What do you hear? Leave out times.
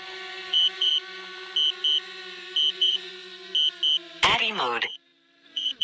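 Quadcopter drone's propellers humming steadily as it descends to land, getting louder as it comes close.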